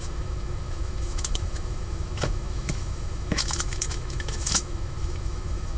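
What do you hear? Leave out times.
Trading cards and plastic card holders being handled and set down on a table: scattered light clicks and taps over a steady low hum.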